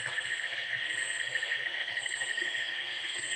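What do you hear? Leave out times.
Steady chorus of insects: several continuous high, even trills, with a faster pulsing chirp above them.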